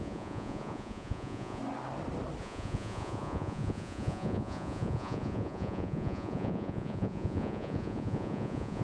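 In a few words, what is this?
wind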